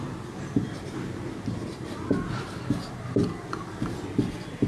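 Marker pen writing on a whiteboard: a string of faint short taps and scrapes as the strokes are drawn, several a second apart.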